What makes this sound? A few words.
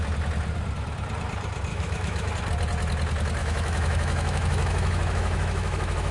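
engine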